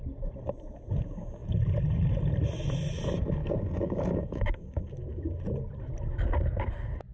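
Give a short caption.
Scuba diver breathing through a regulator underwater: three short hisses of inhaled air, with low rumbling exhaled bubbles between.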